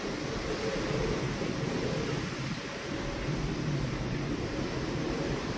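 Wind of about 40 knots buffeting the microphone in a steady, heavy rush, over the wash of breaking seas along a sailing yacht's hull.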